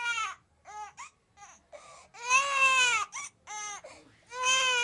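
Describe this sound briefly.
Two-month-old baby crying.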